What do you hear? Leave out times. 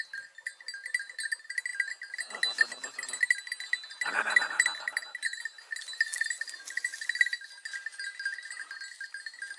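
A small metal bell on a hunting hound jingling and ringing continuously as the dog moves.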